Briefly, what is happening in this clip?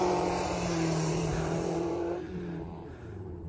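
Toyota Camry engine revving hard and held high, its pitch rising and falling as the car is thrashed across a grass field.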